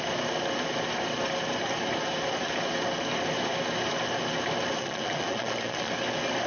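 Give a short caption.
Motorized potter's wheel running steadily, a constant hum while wet clay is thrown on it. Short high chirps come and go a few times.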